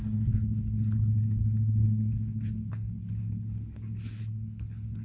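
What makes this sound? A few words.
stylus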